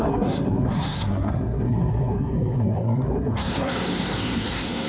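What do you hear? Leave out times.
The Ford Tri-Motor's three radial engines and propellers droning steadily in cruising flight, heard loud inside the cabin.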